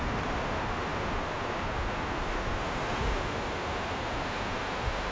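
Loud, steady rush of tornado-force wind around a car, heard from inside the cabin, with a heavy low rumble of buffeting.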